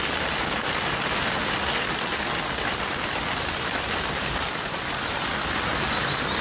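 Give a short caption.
Wingbeats of a vast swarm of bats streaming out over the forest: a dense, steady rushing flutter.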